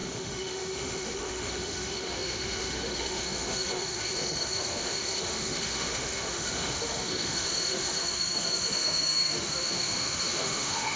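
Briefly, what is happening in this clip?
Chesapeake & Ohio #1309, a 2-6-6-2 articulated steam locomotive, rolling past at close range with its passenger coaches: wheels clicking over the rail joints under a steady hiss of steam.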